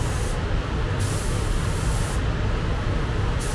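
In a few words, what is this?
spray gun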